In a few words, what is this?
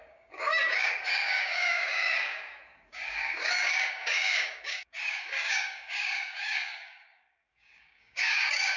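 macaw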